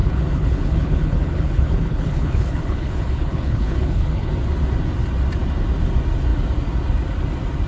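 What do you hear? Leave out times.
Car driving, heard from inside the cabin.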